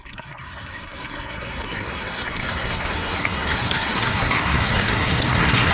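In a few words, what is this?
stream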